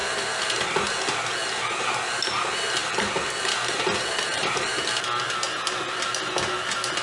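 KitchenAid Ultra Power tilt-head stand mixer running, its dough hook kneading a stiff, buttery bread dough in the steel bowl: a steady motor whirr, with a rapid run of sharp clicks in the second half.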